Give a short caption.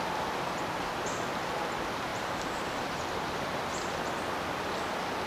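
Steady outdoor background hiss.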